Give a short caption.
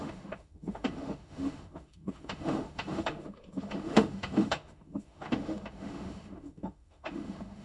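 Sewer inspection camera's push cable being pulled back out of the drain line: irregular rubbing and scraping, with a few sharp clicks.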